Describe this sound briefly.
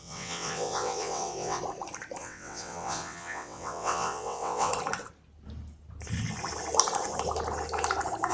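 Air blown through a thin plastic tube bubbling and gurgling in water inside a plastic jar, in three long stretches with short breaks between. The air pushes the water out of the jar, so the model submarine rises.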